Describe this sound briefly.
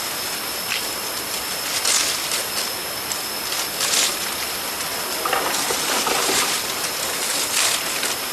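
Leaves and twigs rustling and crackling in irregular snaps and longer swishes, over a faint steady high-pitched tone.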